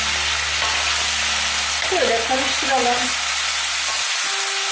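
Cubes of marinated beef and tail fat sizzling steadily in a hot granite-coated sac pan, stirred with a wooden spatula that knocks and scrapes against the pan a few times between about one and three seconds in.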